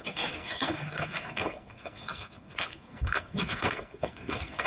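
Paper notes and a manila folder being handled and leafed through close to a microphone: a run of irregular crisp rustles and taps.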